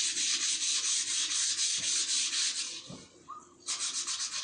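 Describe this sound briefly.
Hand sanding a long wooden board: sandpaper rubbed back and forth over the wood in quick, even strokes.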